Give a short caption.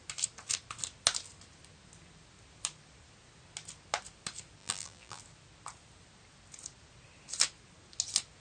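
Sticky gold glitter-glue slime being kneaded and pulled apart by hand, giving faint, irregular sticky clicks and crackles.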